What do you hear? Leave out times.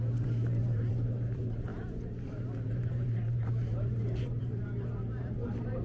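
Indistinct voices of people walking and sitting close by, over a steady low hum.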